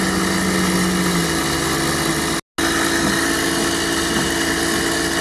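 Lada Niva's engine running at low speed, heard inside the cab, with the steady hum of an onboard air compressor that stops about one and a half seconds in. A brief dropout near the middle.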